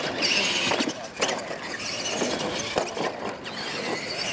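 Two R/C monster trucks launching off the start and racing on a dirt track: motors and gears whining, tyres churning dirt, with several short knocks along the way.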